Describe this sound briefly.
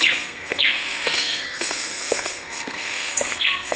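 Dusk bush chorus.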